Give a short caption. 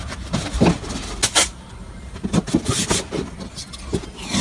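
Cardboard being handled, taped and cut by hand.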